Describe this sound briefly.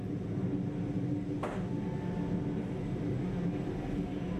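Ex-Meitetsu Kiha 8500 diesel railcar moving slowly, heard from inside the car: a steady engine drone throughout.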